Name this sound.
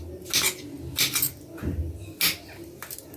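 knife cutting vegetable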